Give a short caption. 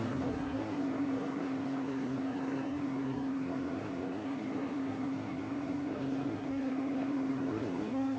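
Robinson R44 Astro helicopter heard from inside the cabin: a steady drone from its Lycoming six-cylinder piston engine, main gearbox and rotors during final approach and touchdown on a helipad.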